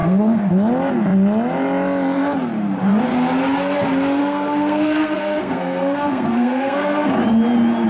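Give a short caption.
Rally car engine revved hard.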